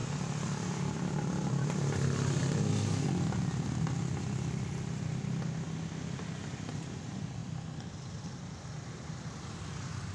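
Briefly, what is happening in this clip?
Busy road traffic: a steady stream of motorcycles and cars running past.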